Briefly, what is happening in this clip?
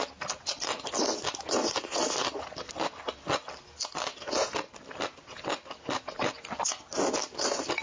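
Close-miked eating sounds: crunchy bites into a crisp fried coating and wet chewing, a steady run of sharp crackles.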